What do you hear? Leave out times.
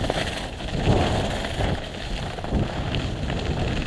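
Wind buffeting an action camera's microphone while skiing downhill, mixed with the scrape and crackle of skis carving over packed snow, in uneven surges.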